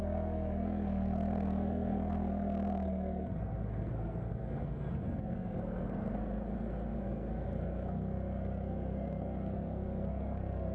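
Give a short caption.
ATV engine running under load, heard from on board.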